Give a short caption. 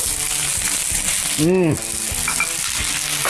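Sherry sizzling and crackling steadily in a very hot sauté pan as it is deglazed and flambéed, the alcohol burning off.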